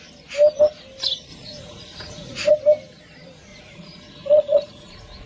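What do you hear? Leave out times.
Eurasian hoopoe calling.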